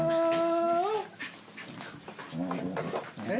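A baby's drawn-out vocal sound, held steady for about a second and rising at the end, followed by a few shorter, softer vocal sounds.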